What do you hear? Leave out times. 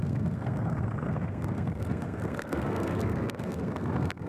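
Typhoon wind gusting across the microphone, with rain pattering.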